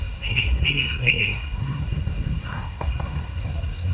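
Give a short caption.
Small birds chirping.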